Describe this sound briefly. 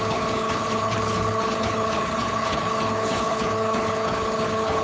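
Hydraulic power unit of a vertical cross-tying fiber baler running with a steady hum and whine, with faint ticking.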